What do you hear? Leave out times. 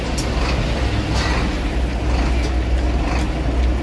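Steady low vehicle rumble with scattered short knocks and clicks, workshop or street noise.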